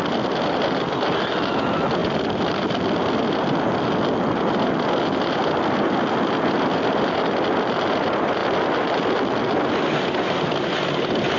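Roller coaster train running on its track, heard from the front seat: a steady rush of wind on the microphone over the train's rumble.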